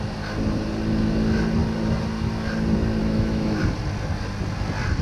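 Scooter engine running steadily under way; about four seconds in, the engine note drops.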